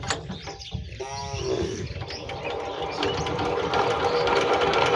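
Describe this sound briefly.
Single-cylinder diesel engine of a 12-horsepower Kamco power tiller running with a steady rapid clatter.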